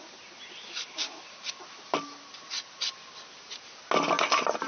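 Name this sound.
rooster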